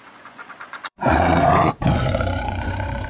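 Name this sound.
big cat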